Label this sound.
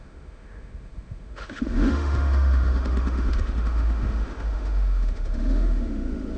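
dirt bike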